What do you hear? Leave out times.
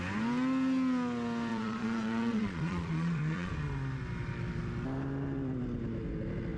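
Two-stroke mountain snowmobile engine being ridden under varying throttle.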